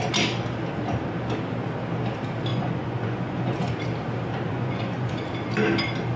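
Sharp metallic clicks and clinks from the shop crane's winch hardware and chain as the hanging tire is handled, with a steady low hum underneath. The loudest clicks come under half a second in and twice near the end.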